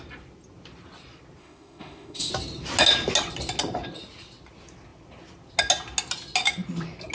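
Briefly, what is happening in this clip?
Scattered light clinks and taps of a utensil against ceramic dishes and a plate while taco toppings are served. They come in three bursts.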